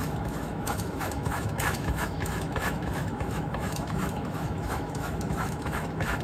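A block of cheddar cheese being grated on a stainless steel box grater, a steady run of short scraping strokes.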